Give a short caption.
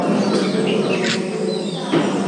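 Low murmur of many voices in a hard-walled hall.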